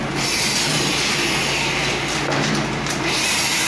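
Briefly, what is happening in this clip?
Handheld electric blower running, blowing dust out of an open desktop computer case.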